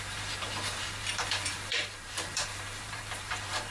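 Light, irregular clicks and taps of a plastic cable connector and its lead being handled and pushed into place inside a PC case. There are about nine of them, with the sharpest click about two seconds in.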